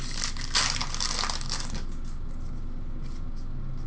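Upper Deck hockey card pack wrapper being torn open and crinkled: a burst of rustling and tearing in the first half, then quieter handling.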